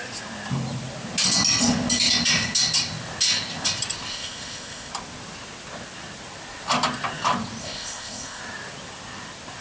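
Steel bucking chute banging and rattling: a rapid cluster of loud metal knocks about one and a half seconds in, then a shorter cluster about six and a half seconds in.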